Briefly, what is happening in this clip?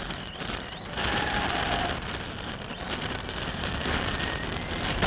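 Onboard sound of an electric RC model car racing across a hard indoor floor: the motor whines up and down in pitch as it speeds up and slows, over steady tyre and chassis rattle.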